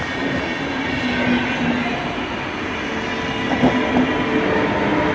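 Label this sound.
passenger train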